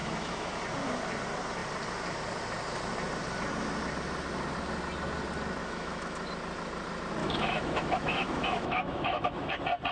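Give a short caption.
Off-road 4x4 engines running as the vehicles wade through a shallow, stony stream, with water and mud splashing.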